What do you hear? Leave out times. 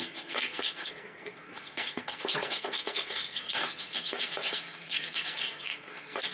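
Hands kneading a soft yeast dough on a silicone baking mat: faint, irregular rubbing and scraping strokes of palms and dough against the mat.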